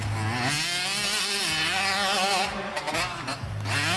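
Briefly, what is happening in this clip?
Dirt bike engine revving hard under throttle, its pitch climbing and wavering as the bike pulls up a steep bank.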